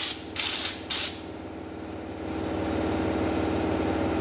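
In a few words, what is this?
spray gun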